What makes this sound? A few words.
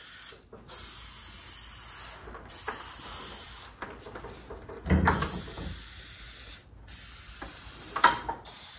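aerosol spray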